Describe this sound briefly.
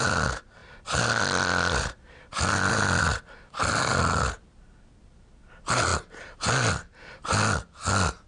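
Sleep apnea snoring, harsh and uneven.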